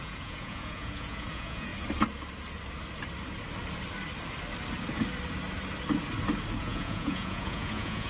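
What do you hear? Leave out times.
A steady low engine hum, like a vehicle idling, runs throughout, with a few light clicks of handling on top.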